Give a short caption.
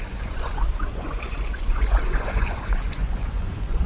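Kayak paddle strokes in calm water.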